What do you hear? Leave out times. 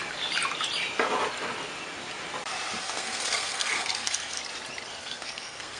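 Grated coconut squeezed by hand in water for coconut milk, the liquid trickling and splashing, with scattered small bird chirps.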